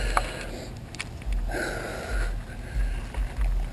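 A person breathing heavily, several long noisy breaths in and out, with an intermittent low rumble underneath.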